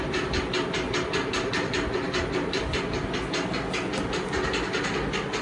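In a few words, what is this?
ticking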